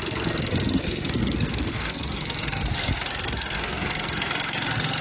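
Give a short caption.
Diesel engine of a hydraulic excavator running steadily at idle.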